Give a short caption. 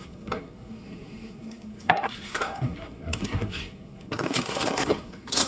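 Hard objects being handled: a series of clicks, knocks and clatter.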